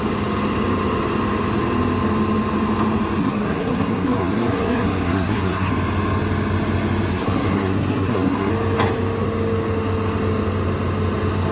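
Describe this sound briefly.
Diesel engines of hydraulic excavators running steadily as they dig, with a few short sharp knocks.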